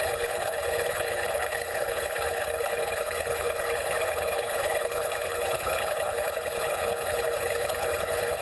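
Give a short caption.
Adventure motorcycle engine running steadily at low speed on a gravel track, heard through a bike-mounted camera, with no clear revving.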